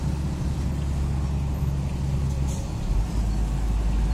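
Diesel engine of a large crawler bulldozer running steadily as it works a sand pile, a deep drone whose lowest note drops and grows stronger about three seconds in.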